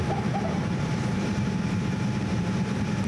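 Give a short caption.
Cabin noise of a Boeing 787-8 in its climb after takeoff: the steady roar of its General Electric GEnx engines and the airflow.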